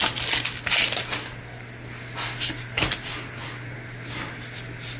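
A Pokémon card booster pack being handled and opened, cards slid out of its foil wrapper: crisp crinkling and rustling, busiest in the first second and a half, then faint handling with one sharp snap about three seconds in.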